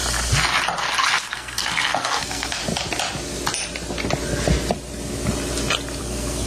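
Club soda fizzing as it is poured over ice into a glass of homemade ginger ale, then a spoon stirring, with repeated light clinks of spoon and ice against glass.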